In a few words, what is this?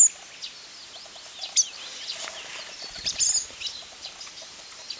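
fieldfare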